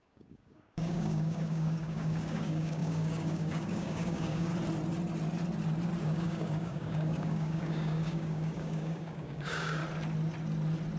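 Steady engine drone that starts suddenly about half a second in and holds one low, even pitch, with a brief higher-pitched sound near the end.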